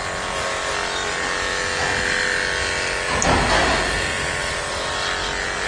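Liveryman Harmony Plus cordless horse clippers running with a quiet, steady buzz as they clip hair from a pony's leg. A brief soft rustle comes about three and a half seconds in.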